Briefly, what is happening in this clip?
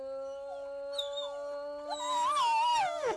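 A long, held note rising slowly in pitch.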